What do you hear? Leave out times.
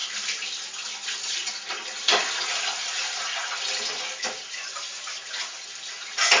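Water running steadily from a tap, a hissing splash with a few louder surges.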